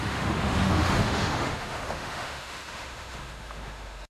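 Mercedes-Benz E-Class All-Terrain wagon driving on a dirt track: a hiss of tyres on loose sand and gravel over a low engine hum. It swells about a second in, then fades as the car pulls away.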